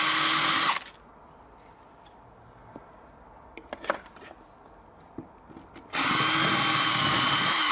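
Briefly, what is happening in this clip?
Cordless drill with a 5 mm metal bit drilling the heads off the rivets of a window handle base.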